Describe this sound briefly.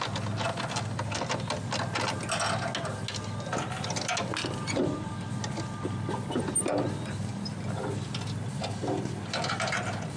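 Metal clinks, knocks and rattles from the pin and safety chains of a ride-on scale railroad car's coupling as it is worked loose by hand.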